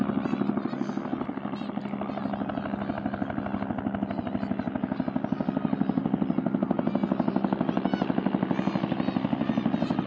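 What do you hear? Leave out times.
Air ambulance helicopter approaching to land: the fast, even beat of its rotor over a steady engine hum, growing gradually louder as it nears.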